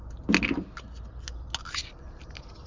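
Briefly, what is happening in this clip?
A PowerBait dough jar being opened by hand: the plastic screw lid twisted off, giving a run of small irregular clicks and scrapes.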